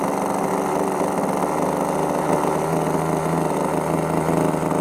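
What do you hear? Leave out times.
ASP .52 two-stroke glow (nitro) model aircraft engine running steadily just after being spun up with an electric starter.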